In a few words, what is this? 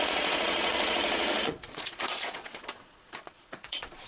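sewing machine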